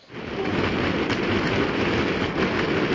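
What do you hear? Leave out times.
Wind buffeting a bike-mounted camera's microphone while riding at speed.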